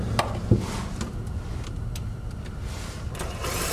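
Scattered metal clicks and clinks as a socket on an extension is worked onto a small oil pan bolt. Near the end a cordless impact tool runs for under a second, backing the bolt out.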